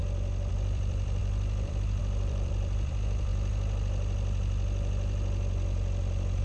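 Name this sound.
engine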